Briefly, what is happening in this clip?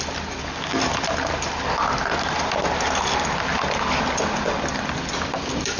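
Puppies eating dry kibble from a stainless steel bowl: irregular clinks and rattles of kibble and muzzles against the metal bowl.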